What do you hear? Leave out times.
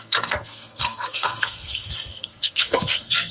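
Irregular metal clinks and clicks of a spanner working the 19 mm nut that holds a tractor's diesel injection pump.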